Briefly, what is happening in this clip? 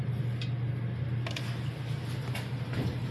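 Steady low machinery hum with a few sharp clicks and knocks from handling.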